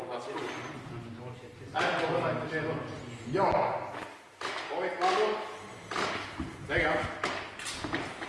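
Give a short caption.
A man talking in a large hall.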